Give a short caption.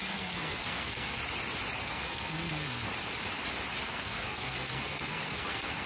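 Paddlewheel aerators churning a shrimp pond: a steady splashing rush of water, much like heavy rain. A few faint, low wavering tones come through now and then.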